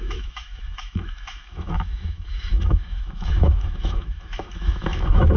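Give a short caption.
Footsteps rustling and crunching through dry fallen leaves, with irregular low rumbling from movement and wind on a body-worn action camera, and scattered small clicks and knocks.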